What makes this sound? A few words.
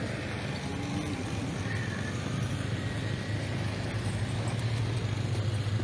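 engine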